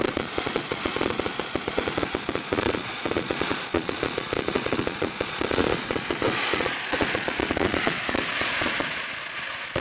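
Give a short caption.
Fireworks display: a dense, unbroken barrage of bangs and crackling from ground fountains and aerial bursts.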